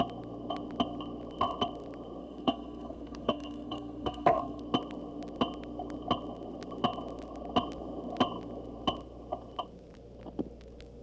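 Bottlenose dolphin echolocation clicks from an underwater recording, played back at one-eighth speed so that each click stands out as a sharp, explosive pulse. They come irregularly, about one or two a second, over a steady high tone and a low hum that fall away about ten seconds in.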